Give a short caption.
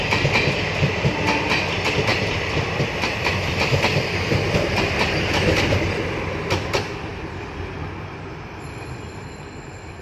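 DEMU train horn sounding three blasts on one pitch.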